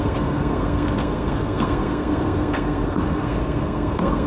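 Tennis ball being hit and bouncing during a rally on a clay court: a few faint, short pocks, then a sharper, louder one near the end. A steady low hum runs underneath.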